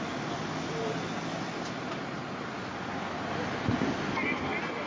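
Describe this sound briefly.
Steady road traffic noise from a motorway.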